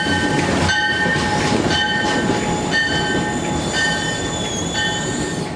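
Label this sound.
train bell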